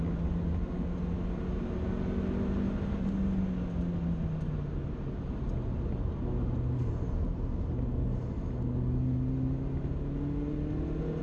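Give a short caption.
Vauxhall VX220 Turbo's turbocharged 2.0-litre four-cylinder engine heard from inside the cabin while lapping a circuit, over steady road and wind rumble.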